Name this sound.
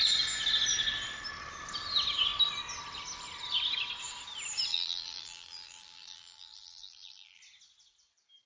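bird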